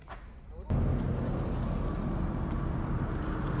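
Steady rushing wind noise on an action camera's microphone, cutting in suddenly about a second in.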